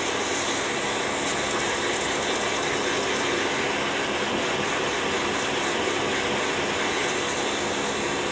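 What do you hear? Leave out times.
Pressure washer running steadily: the pump hums while the water jet sprays against the car's lower bodywork and the gravel.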